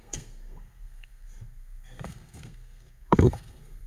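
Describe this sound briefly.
Handling noise from the Propel 701 pedal drive being lifted and set back in its cardboard box: a series of dull knocks and thunks against the cardboard.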